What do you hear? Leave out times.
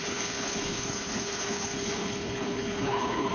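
Hartford CNC machining center milling under flood coolant: a steady whine from the spindle and cut over the hiss of spraying coolant.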